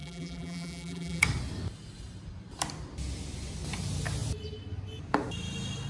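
Small carved wooden parts of a model car being handled, lifted off and fitted, giving about five sharp wooden clicks and taps over a low steady hum.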